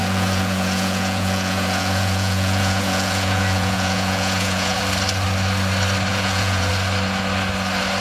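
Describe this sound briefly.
New Holland T7030 tractor running steadily at working speed, driving front and rear disc mowers through standing grass: an even, unbroken machine drone.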